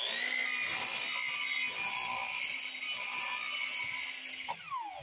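Power miter saw running and cutting through an old pine block, the final cut that frees the truncated pyramid cap. Near the end the saw is released and its blade winds down with a falling whine.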